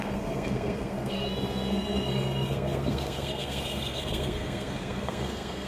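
A vehicle's engine running and its tyres rolling on a sand track, a steady low hum with road noise, from the camera car driving alongside the racing camels.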